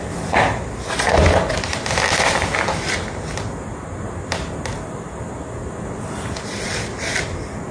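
Cardboard boxes crinkling and scraping as a cat shifts its body and reaches a paw into a box: a sharp crackle about half a second in, the loudest one just after, a short run of scratchy scraping, then only a few faint ticks.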